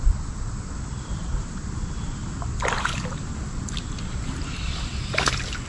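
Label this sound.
fish splash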